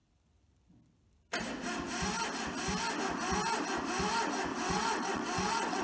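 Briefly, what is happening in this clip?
A short click.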